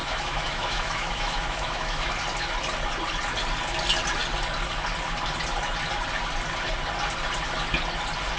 Drava river, Melje, Maribor - shaft